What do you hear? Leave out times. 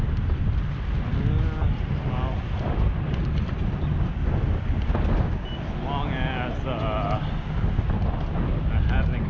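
Steady low rush of wind buffeting a GoPro action camera's microphone as a bicycle rides along city streets, with car traffic around.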